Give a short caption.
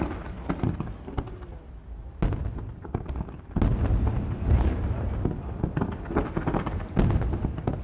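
Fireworks display: shells bursting in an irregular run of sharp bangs.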